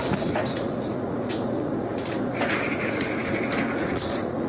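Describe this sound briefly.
An American cocker spaniel puppy biting and tugging at a hanging cat's string toy: scattered clicks, taps and rattles in short clusters.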